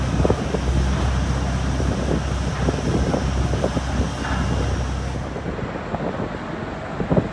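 Airport apron noise beside a parked airliner: a steady low hum under a high hiss. About five and a half seconds in it gives way to quieter terminal interior sound with a few light knocks.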